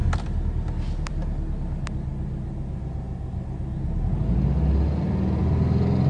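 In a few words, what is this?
car engine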